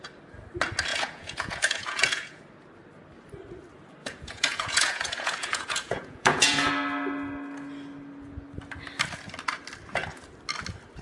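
Cutlery clattering and scraping against a ceramic plate in three short flurries, with one sharp clink about six seconds in that rings on and fades over a couple of seconds.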